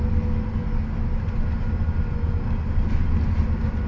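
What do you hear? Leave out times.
Inside a moving 2018 ADL Enviro400 MMC double-decker bus with a Euro 6 engine and Voith automatic gearbox, cruising at steady speed.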